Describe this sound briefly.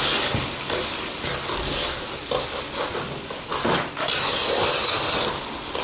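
Wooden spoon stirring and scraping a crumbly mixture of starch, butter and sugar in a steel bowl, in slow, uneven strokes, with the sugar being worked in for hasude.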